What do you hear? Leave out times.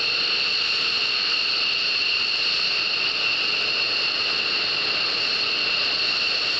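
F-15 Eagle's twin Pratt & Whitney F100 turbofans at taxi power: a steady, loud, high-pitched whine with two piercing tones over a rush of engine noise.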